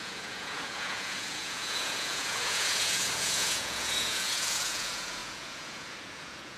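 Pickup truck with a snowplow blade driving past on a snowy road: a hiss of tyres and engine that swells, is loudest between about two and a half and four and a half seconds in, then fades away.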